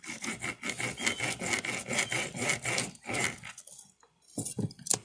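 Steel snare cable being worked back and forth against a nail on a wooden table, a rapid rasping scrape, to 'load' the snare so its lock closes quickly. The scraping stops about three and a half seconds in, followed by a few light clicks.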